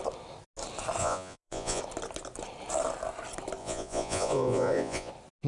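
Fritter batter with flaked saltfish being beaten in a metal bowl: a run of soft clicks, scrapes and wet squishing, broken by a few brief silences.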